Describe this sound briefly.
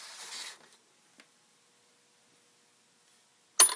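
A brief rustle of handling.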